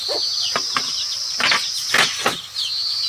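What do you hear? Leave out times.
Scattered sharp knocks and clacks of bamboo poles and slats being handled and fitted into a bamboo frame.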